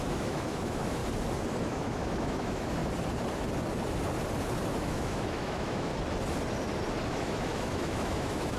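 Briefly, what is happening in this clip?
Ocean waves and wind at sea: a steady rushing noise that slowly swells and eases.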